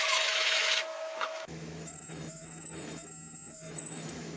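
Woodshop power tools running, in two clips joined by a hard cut. First a router gives a hissing rush with a steady tone. About one and a half seconds in, the sound changes abruptly to a table saw's motor hum with a thin high whine, which stops about four seconds in while the hum goes on.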